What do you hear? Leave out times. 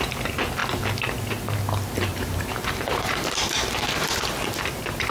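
A person chewing a mouthful of handheld chicken pot pie with a crispy pastry crust.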